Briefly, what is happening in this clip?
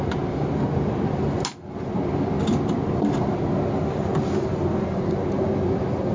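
Steady rumble and hiss of a Nightjet sleeper train running, heard from inside the sleeping-car compartment.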